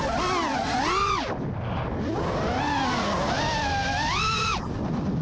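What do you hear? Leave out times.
Freestyle FPV quadcopter's brushless motors whining, the pitch swinging up and down with the throttle.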